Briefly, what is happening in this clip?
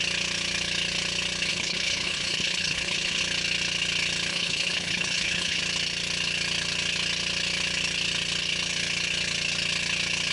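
Outrigger boat's engine running steadily at cruising speed, loud and unchanging.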